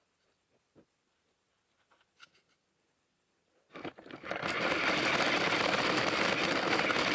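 A remote-controlled truck's motor and drivetrain start abruptly about three and a half seconds in and run loud and steady as it drives off. Before that there are only a few faint taps.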